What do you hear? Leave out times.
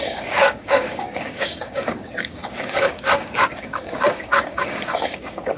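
Alabai (Central Asian Shepherd) puppies eating from bowls: scattered wet clicks of licking and chewing, with bowls knocking against the floor.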